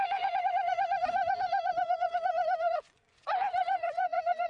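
A loud, warbling pitched tone sounds twice: one long blast of about three and a half seconds, then after a short break a second blast of about two seconds.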